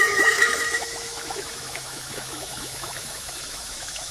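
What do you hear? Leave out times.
Pond water splashing and sloshing as a dense crowd of catfish and snakeheads churns at the surface by the bank.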